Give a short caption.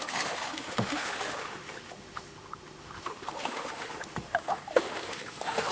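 Kayak paddling.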